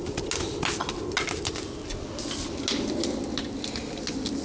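Wood fire burning in a perforated metal fire basket, crackling with irregular sharp pops over a steady low background.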